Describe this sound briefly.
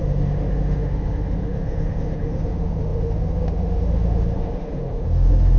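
Peterbilt 379 semi truck's diesel engine heard from inside the cab while the truck drives a dirt road, a loud low drone.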